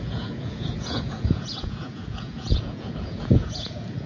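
A Doberman Pinscher puffing out three short, low breaths as its jaws are held open for a teeth check.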